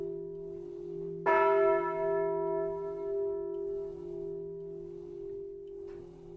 The Saint-Hubert bells, ringed at 12. In first the Angelus, after the midday bell ringed. It's the only place I know where Angelus is ringed on three different bells, it's completely astonishing.
After, the time of the day.
Saint-Hubert, Belgium, 11 October 2010